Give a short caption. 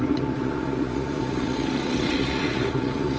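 Wood lathe running steadily while a 1-inch skew chisel cuts a spinning juniper spindle, the hiss of each cut coming and going in about five passes.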